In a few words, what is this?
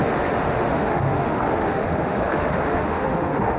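ocean waves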